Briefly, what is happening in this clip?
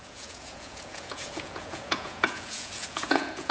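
Hand tools and metal engine parts clinking and clattering as a two-stroke dirt bike's clutch side is taken apart.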